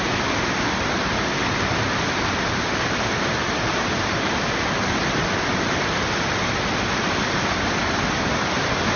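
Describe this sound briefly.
Whitewater of a mountain creek rushing over rock ledges: a steady, unbroken rush of water with no change in level.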